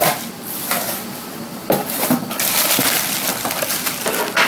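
A small cardboard box being opened by hand: its tape is cut and its flaps lifted, with a few sharp clicks and snaps and a rustle of packing plastic, busiest in the second half.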